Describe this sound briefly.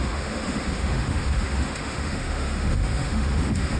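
Heavy rain and a fast-flowing, swollen creek rushing over rocks.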